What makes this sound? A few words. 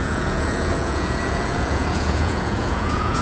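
siren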